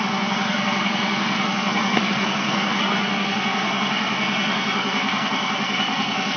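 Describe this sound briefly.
A few clicks.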